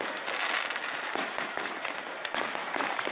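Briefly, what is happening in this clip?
Aerial fireworks shells bursting in a rapid barrage.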